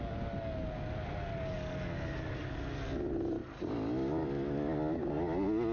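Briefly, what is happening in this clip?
Dirt bike engine heard close, from the camera rider's own bike, revving up and falling back again and again as the throttle opens and closes and gears change. Distant engines from the other bikes blend in underneath.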